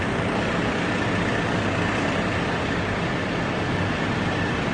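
Steady rumble of an idling heavy vehicle engine, with a faint steady high tone above it.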